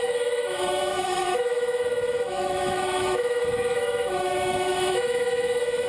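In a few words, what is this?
siren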